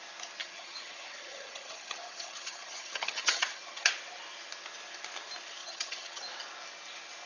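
Paper instruction leaflets being handled and unfolded: faint rustling with scattered crisp crinkles, a few sharper ones about three to four seconds in.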